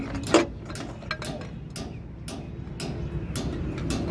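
Irregular metallic clicks and taps as a spin-on diesel fuel filter canister is handled and threaded onto its filter head, the sharpest about half a second in, over a steady low hum.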